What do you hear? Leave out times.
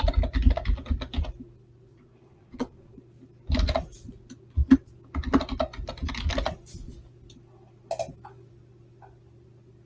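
Typing on a computer keyboard in several bursts of key clicks with pauses between.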